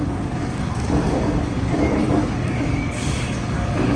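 Steady low hum of a stationary Waratah double-deck electric train standing at the platform, with two short bursts of air hiss near the end.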